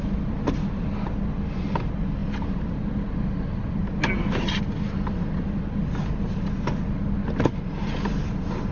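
Plastic knocks and clicks of a Cybex Cloud T infant car seat being worked onto its base, the sharpest clicks near the end, over a steady low rumble.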